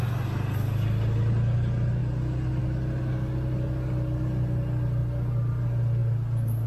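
Steady low rumble of a dog-pulled wheeled cart rolling along a gravel roadside, with a pickup towing a camper trailer passing close by on the road at the start.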